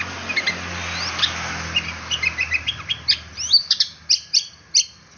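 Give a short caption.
Long-tailed shrike (cendet) calling.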